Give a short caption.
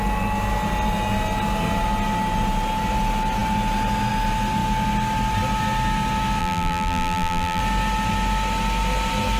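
Rolls-Royce Allison helicopter turbine of an MTT Y2K turbine motorcycle running at full power on a high-speed run: a steady high whine over heavy wind rush.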